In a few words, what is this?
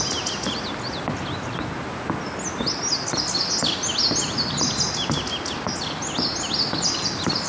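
footsteps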